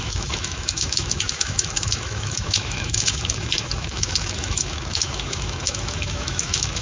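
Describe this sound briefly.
Wood campfire crackling, with frequent irregular sharp pops and snaps over a steady low rumble.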